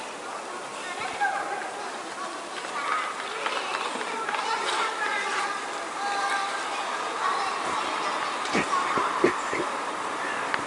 Staré Mesto, Slovenská republika - let the children play!
children's playground in the inner yard